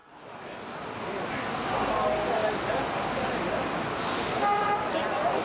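Busy public-space ambience fading in: people's voices talking over a steady background of traffic-like noise, with a short hiss about four seconds in.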